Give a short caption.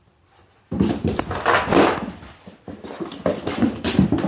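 A black cat and an orange tabby cat tussling in a play fight.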